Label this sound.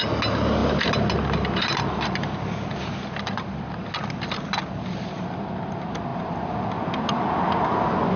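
toy truck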